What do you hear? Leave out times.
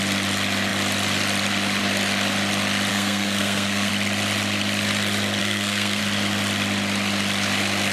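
IL-2 Sturmovik's Allison V-1710 V12 engine (taken from a P-38) running on the ground, propeller turning. It idles steadily.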